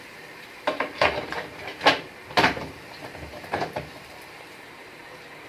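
Hard plastic knocks and clunks as the Samsung washing machine's top panel is lowered and seated back over the water inlet valve: a run of sharp knocks, the loudest about one and a half seconds in, and one more near the end.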